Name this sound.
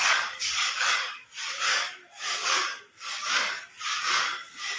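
scraping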